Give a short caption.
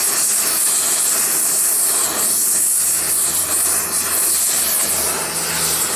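Oxy-acetylene torch flame hissing steadily as it heats a gravity ingot mold, with a couple of brief dips in loudness.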